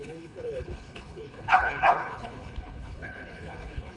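A dog barking twice in quick succession, about halfway through, over the chatter of a crowd.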